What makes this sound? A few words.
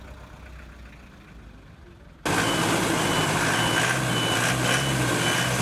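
reversing beeper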